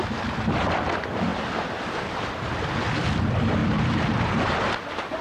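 Wind buffeting the microphone over the rush and splash of sea water breaking along the hull of a boat under way.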